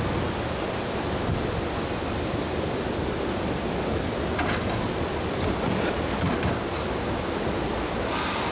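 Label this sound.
ambient noise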